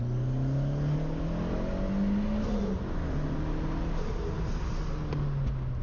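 Turbocharged VW Polo EA111 1.6 eight-valve engine at full throttle in second gear, heard inside the cabin. The revs climb for about two and a half seconds with a high turbo whine rising alongside. About three seconds in they drop sharply with a brief hiss, then hold lower and ease off near the end.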